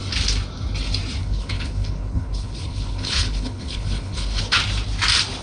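Small belt- and chain-driven lathe turning slowly with a low steady hum, with a few short metallic scrapes and clicks scattered through, the sharpest one right at the start.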